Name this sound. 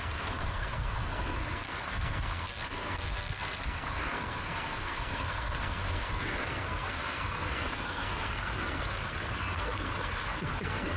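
water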